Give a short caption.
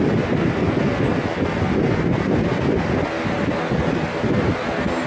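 2004 Lasko Weather Shield box fan switched on.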